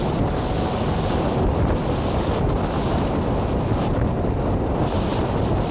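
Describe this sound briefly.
Loud, steady wind buffeting the microphone over the running noise of an electric suburban train travelling at speed.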